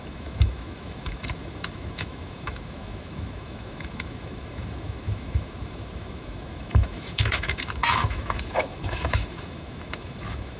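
Small metal nameplate frames clinking against each other and knocking on a cutting mat as a card journal cover is moved, with a few faint taps and then a cluster of sharper clinks about six and a half to nine and a half seconds in.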